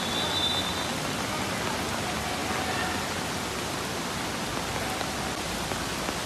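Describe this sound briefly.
Steady rushing of floodwater and rain.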